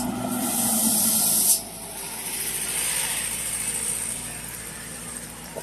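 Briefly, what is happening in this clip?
Mitsubishi light truck's diesel engine running close by.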